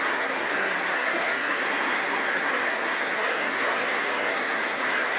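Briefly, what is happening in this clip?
Flooded whitewater rapids rushing: a steady, even water noise with no let-up. One sharp click is heard late on.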